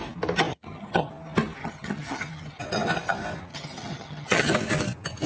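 Close-up handling of food containers: plastic bottles set into a clear plastic refrigerator door bin and glass bowls moved about, a string of sharp knocks and light clinks.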